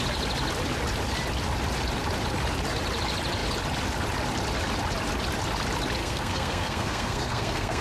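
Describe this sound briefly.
Steady rush of running water, even and unbroken.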